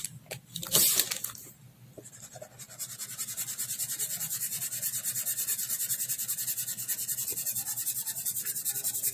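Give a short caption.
Felt-tip sketch pen scratching on paper in rapid back-and-forth colouring strokes.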